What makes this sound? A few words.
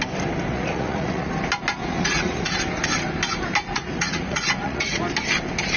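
spatula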